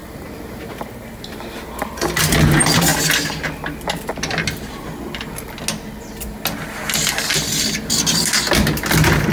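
Rustling and knocking from handling a handheld camera while walking from room to room, in two busier stretches, with scattered clicks and one sharp click near the end.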